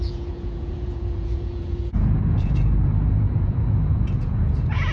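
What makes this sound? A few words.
cat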